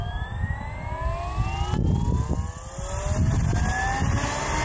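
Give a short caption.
SAB Goblin 500 electric RC helicopter spooling up.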